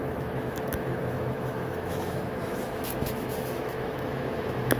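A steady low hum, with a few faint taps and scratches from a stylus writing on a phone's touchscreen.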